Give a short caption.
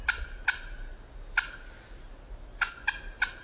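Turkey yelping.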